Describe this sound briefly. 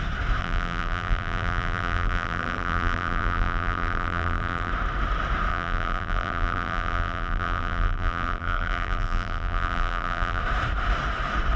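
Wind buffeting the microphone, with a steady high whine running through it.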